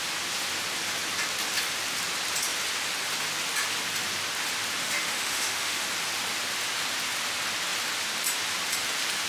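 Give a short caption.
Steady rain shower falling, with scattered nearby drops landing as sharp, irregular ticks.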